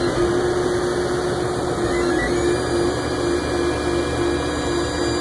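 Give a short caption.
ORD Bot 3D printer printing.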